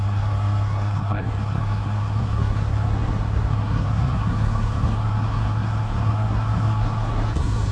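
Tuk-tuk (auto rickshaw) engine running steadily as it drives, heard from inside its open cabin, with the hiss of rain and tyres on a wet road.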